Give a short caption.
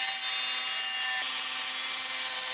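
Bosch angle grinder with a thin cut-off disc cutting through stainless-steel sheet: a steady high whine with a harsh hiss.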